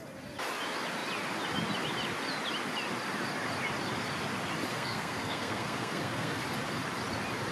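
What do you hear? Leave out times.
Outdoor bankside ambience.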